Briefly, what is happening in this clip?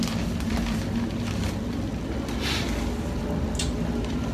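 Water boiling in a glass saucepan on a gas burner, a steady bubbling, with scattered light clicks and rustles from a plastic bag of dried herbs being handled.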